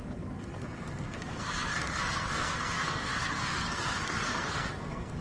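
Fishing boat at sea: a steady low rumble with wind on the microphone, and a hiss that comes in about two seconds in and stops about five seconds in.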